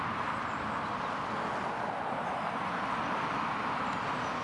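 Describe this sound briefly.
Jet engines of a Qatar Airways Boeing 787 on final approach to land.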